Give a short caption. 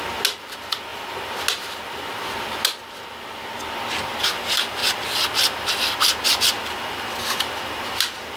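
Husqvarna 50 Rancher chainsaw's recoil starter being rewound by hand against its return spring, which is stiff to wind.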